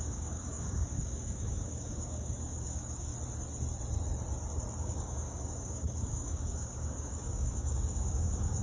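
Steady high-pitched chorus of night insects, trilling without a break, over a low rumble.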